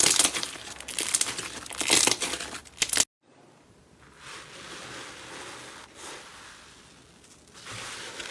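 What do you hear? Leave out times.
Bubbly orange slime being squeezed and kneaded by hand in a plastic bowl.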